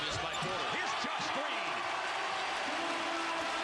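Live basketball game sound in an arena: crowd noise with sneakers squeaking and the ball bouncing on the hardwood court during a fast break to the basket.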